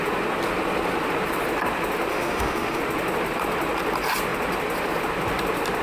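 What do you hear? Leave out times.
Cardboard tubes being handled on a table: a handful of light taps and scrapes.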